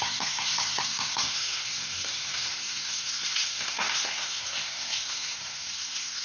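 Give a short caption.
Wooden spoon stirring and beating mashed potatoes in a bowl.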